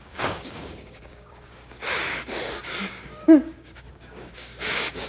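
A person sniffing hard at a dog's face close to the microphone, in several loud bursts of sniffing. A short squeaky vocal sound comes about three and a half seconds in and is the loudest moment.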